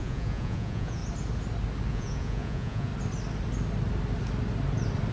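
Small birds chirping: short, very high chirps at irregular intervals, about seven in all, over a steady low outdoor rumble.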